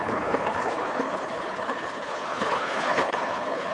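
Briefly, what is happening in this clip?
Steady rolling noise of wheels running over pavement, with many small clicks and knocks from the rough surface.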